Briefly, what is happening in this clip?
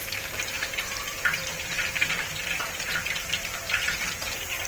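Spice-braised (ungkep) chicken pieces deep-frying in hot oil in an aluminium wok: a steady crackling sizzle with scattered sharp pops.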